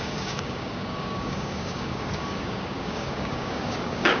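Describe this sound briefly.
Steady machinery hum of a factory floor, with soft scraping of cardboard boxes being shifted and stacked.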